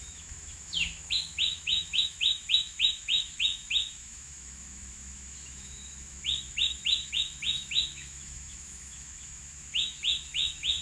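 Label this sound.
bird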